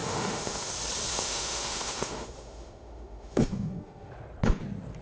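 Ground-spinner firecracker (a 'rose with explosion') hissing as it burns and throws sparks for about two and a half seconds, then two sharp bangs about a second apart.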